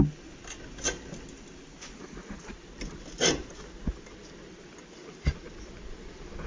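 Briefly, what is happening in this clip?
Hammer blows on steel at a car's rear suspension knuckle, as when driving a bolt or punch through.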